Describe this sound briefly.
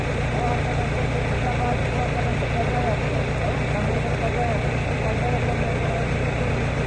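A vehicle engine idling steadily, a continuous low rumble.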